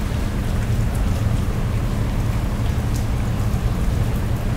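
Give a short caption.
Steady rain falling on pavement and hard surfaces, with scattered individual drops ticking through it and a steady low rumble underneath, recorded binaurally.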